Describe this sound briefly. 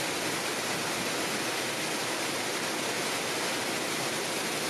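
Steady rushing water, like a stream or waterfall, an even hiss that holds unchanged throughout.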